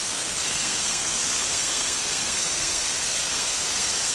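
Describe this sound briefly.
Small CNC router milling a pocket into a softwood board with an end mill. The spindle motor gives a steady high whine under a loud, even rushing noise from the vacuum nozzle pulling away the chips.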